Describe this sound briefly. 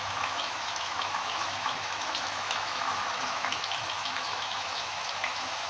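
Thin raw potato slices deep-frying in hot oil: a steady sizzle with a dense patter of small crackling pops.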